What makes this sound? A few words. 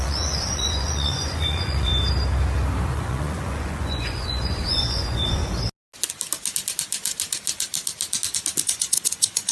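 parrot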